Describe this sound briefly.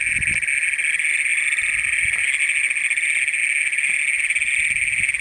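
Chorus of Great Plains toads: many males giving long, harsh trills that overlap into one continuous, really loud roar, with shorter chirps repeating above it.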